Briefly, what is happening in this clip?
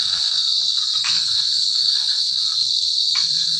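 Steady chorus of night insects, an unbroken high-pitched trill.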